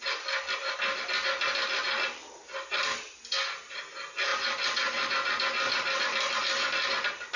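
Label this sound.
hacksaw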